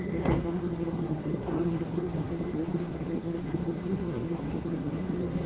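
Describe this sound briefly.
London Overground Class 378 electric multiple unit standing at the platform: a steady electrical hum from its onboard equipment.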